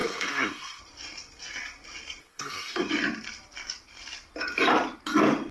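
Metal spoon stirring and scraping a thick puffed-rice, gram-flour and egg mixture against a glass bowl: a few soft scrapes and squelches, cutting off abruptly near the end.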